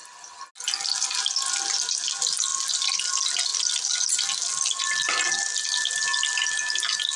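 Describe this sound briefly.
Battered chicken pakoras deep-frying in hot oil in a kadai: a steady crackling sizzle full of fine pops.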